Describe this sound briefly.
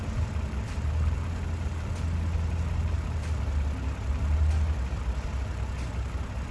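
Toyota Sienna's 3.5-litre V6 idling steadily as it warms up while air is bled from the cooling system after a radiator replacement.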